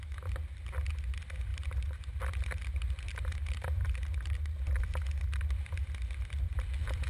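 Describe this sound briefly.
Wind buffeting the microphone of a boom-mounted action camera on a windsurfer planing at speed, over the rushing hiss of water and frequent slaps of the board hitting chop.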